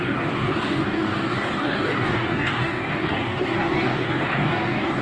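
A machine running steadily with an even, rough drone that doesn't let up.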